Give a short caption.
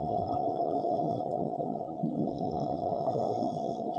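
Underwater sound of scuba divers breathing through their regulators.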